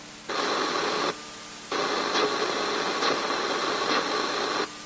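Radio static hissing in two stretches, a short one and then a longer one, each switching on and off abruptly, over a quieter background with a few faint steady tones.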